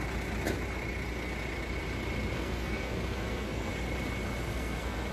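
Heavy diesel engines of a concrete mixer truck and a concrete pump truck running steadily: a low rumble with a thin, steady high whine over it. A single sharp click about half a second in.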